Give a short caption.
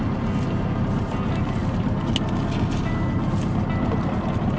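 A small fishing boat's engine running steadily at low speed, with a few light clicks over it.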